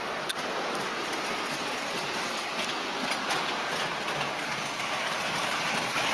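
MTH O-gauge model passenger train running on three-rail track: a steady rolling whir of wheels on the rails, with a few clicks, one sharp about half a second in.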